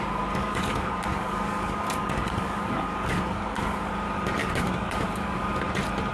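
Hand squeegee worked over wet window film on a glass pane, giving irregular sharp clicks and taps against the glass and frame. Underneath runs a steady mechanical hum with a faint high whine.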